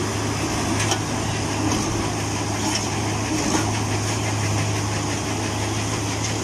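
Shinrai backhoe loader's diesel engine idling steadily with a low, even hum.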